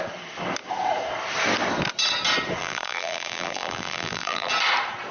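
Scattered clinks, knocks and rattles of firefighting gear as trainees crawl across a hard floor wearing breathing-apparatus air cylinders, with a tool lying on the floor beside them.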